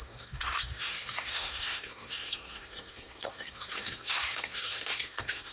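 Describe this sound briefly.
Insects chirping in a faint, steady high drone.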